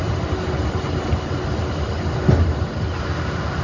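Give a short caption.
Steady machine hum from rooftop telecom and electrical equipment, with a low rumble and a few short knocks.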